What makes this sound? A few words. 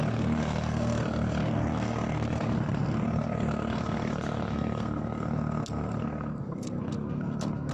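boat engine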